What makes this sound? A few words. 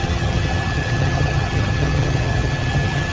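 engine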